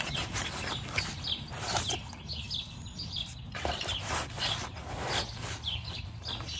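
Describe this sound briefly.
Rustling and scraping of a small fabric fender bag as a folded Tyvek sheet and tire spoons are stuffed into it and it is zipped shut, with birds chirping in the background.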